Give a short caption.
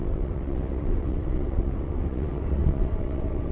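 R188 subway train with Bombardier MITRAC propulsion pulling out of the station: a steady low rumble of wheels and motors, with a faint motor whine that falls slightly in pitch.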